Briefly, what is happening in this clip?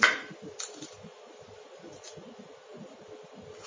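Kitchen knife cutting broccoli florets on a wooden cutting board: a few sharp knocks of the blade striking the board, three of them louder, spread out unevenly, with fainter clicks between.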